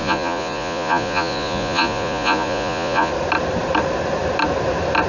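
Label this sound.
freight train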